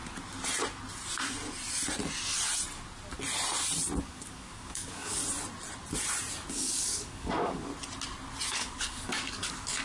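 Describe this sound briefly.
A square sheet of origami paper being folded and creased by hand on a tabletop: many short rustles and swishes as the paper is slid and smoothed, with sharp crackles where folds are pressed flat.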